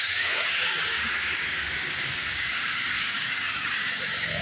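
Tyres of passing vehicles hissing on a wet road, a steady spray-like hiss over a low rumble of traffic.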